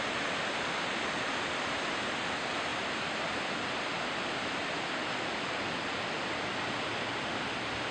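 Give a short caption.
Steady rushing of a swollen, silt-laden river in full flood.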